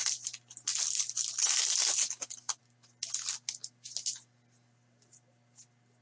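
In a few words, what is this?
card wrapper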